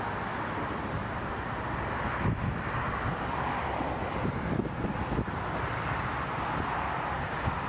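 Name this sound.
jet airliner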